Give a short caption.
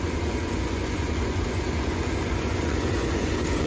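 1999 Dodge Ram 1500's 5.2-litre (318) V8 idling steadily, with the EVAP purge solenoid unplugged. The truck has a rough idle that the owner suspects comes from a bad purge solenoid.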